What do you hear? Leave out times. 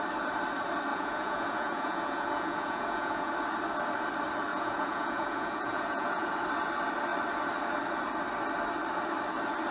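Gas soldering torch burning with a steady hiss, heating a copper pipe for tinning.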